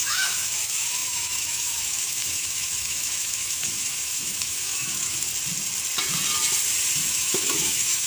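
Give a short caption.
Chopped onions, tomatoes and green chillies sizzling as they fry in an aluminium pot, stirred with a steel ladle that scrapes and clinks against the pot.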